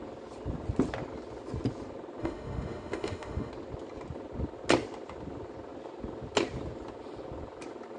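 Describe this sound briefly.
Sharp clicks and knocks of hand tools and metal and plastic parts being handled during trimmer disassembly.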